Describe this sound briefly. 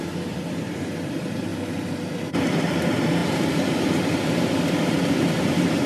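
Steady hum and hiss of a stove with a large pot of milk boiling on it for kheer.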